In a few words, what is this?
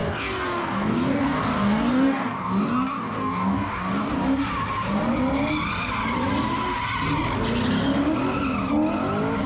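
car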